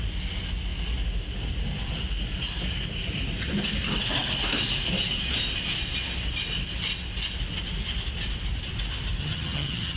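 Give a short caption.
Freight train's refrigerated boxcars rolling past.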